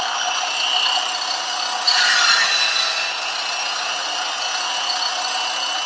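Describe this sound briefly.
Electric drill spinning a World's Finest Trimmer case trimmer steadily.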